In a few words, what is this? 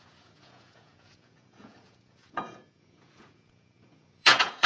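knocks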